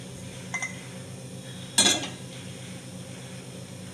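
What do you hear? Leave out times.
Stainless-steel lid set down on a steel saucepan of dal.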